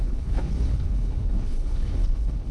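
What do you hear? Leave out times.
Steady low engine and drivetrain noise of a 4th-generation Toyota 4Runner's 4.7-litre V8 driving slowly along an off-road trail.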